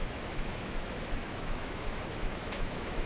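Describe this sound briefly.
Steady rushing of the Hellyer River through the gorge.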